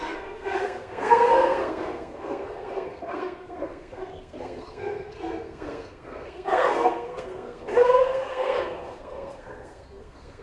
California Sea Lions, recorded municipal wharf 2, Monterey Bay, California